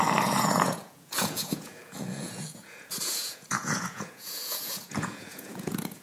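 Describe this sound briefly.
Pug growling and snorting in play: a string of short, rough bursts.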